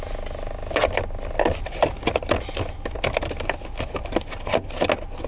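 Inside a car's cabin: a steady low engine and road hum with a run of irregular light clicks and rattles scattered through it.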